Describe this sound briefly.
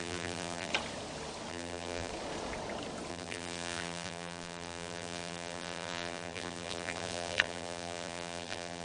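A wooden canoe paddle working through lake water, with water trickling and splashing off the blade and along the canoe's hull, and a few sharp clicks.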